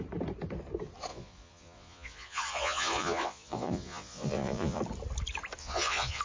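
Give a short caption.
Water sloshing and splashing in irregular bursts, some with low thumps.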